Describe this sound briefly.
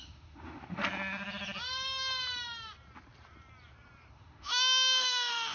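Sheep bleating repeatedly.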